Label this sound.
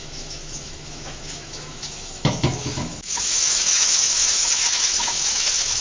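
frying food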